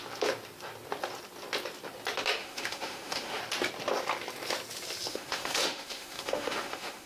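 Packaging crinkling and crackling in irregular bursts as it is handled and pulled open.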